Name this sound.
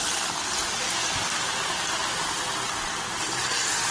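deep frying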